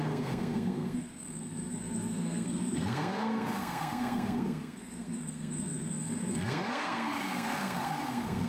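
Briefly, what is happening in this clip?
Aston Martin Vantage engine revving through a de-catted exhaust, with a cross pipe fitted in place of the secondary catalytic converters.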